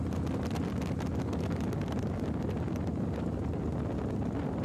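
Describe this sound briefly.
Motorcycle engine running steadily under way, under heavy wind rushing over the microphone.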